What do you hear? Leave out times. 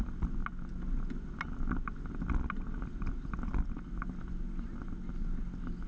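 2016 Toyota Tacoma driving slowly up a rough gravel trail, heard from inside the cab: a steady engine hum and low road rumble.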